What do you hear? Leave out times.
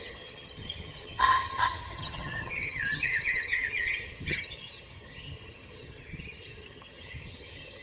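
Songbirds singing, with many quick chirps and fast trills coming and going in clusters.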